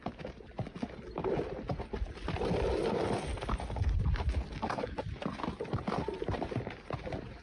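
Hooves of a walking saddle horse and of cattle just ahead on a rocky gravel trail: irregular clip-clop of hooves striking stone and dirt, with a brief rushing noise about two and a half seconds in.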